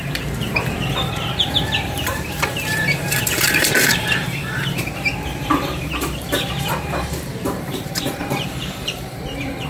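Young Aseel–desi mix chickens calling in short, high cheeps and clucks over a low steady hum. A brief sharp noise about halfway through is the loudest moment.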